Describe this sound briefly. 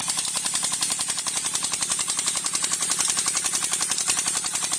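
25 HP Petter single-cylinder diesel engine running steadily, belt-driving a tubewell pump, its exhaust firing in a fast, even chatter of beats.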